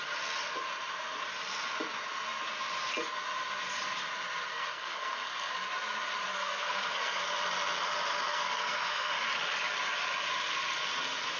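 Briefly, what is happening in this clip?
Tri-ang or Lima OO gauge model freight train running past on sectional track.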